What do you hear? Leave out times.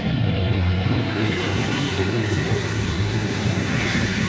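Roadside street traffic: a steady wash of passing vehicles with a few short horn toots, and voices in the background.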